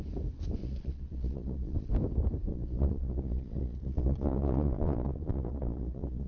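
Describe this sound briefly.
Wind buffeting the microphone, a low rumble that rises and falls in gusts.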